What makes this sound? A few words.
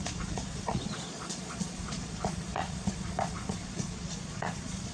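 mortar and pestle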